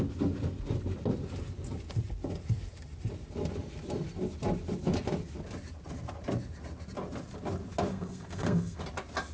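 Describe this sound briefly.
Hand Phillips screwdriver driving screws into a refrigerator freezer's metal back panel: light, irregular clicking and scraping as the screws turn, with a few sharper knocks.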